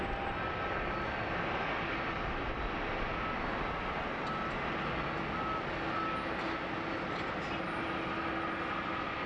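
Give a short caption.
Boeing 777-200ER jet engines running at takeoff thrust: a steady, continuous roar as the airliner rolls, lifts off and climbs away.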